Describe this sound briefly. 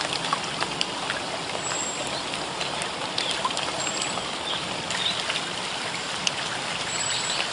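Steady outdoor background hiss with faint high bird chirps and scattered soft clicks.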